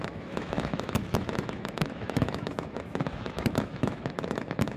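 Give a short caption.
Aerial fireworks display.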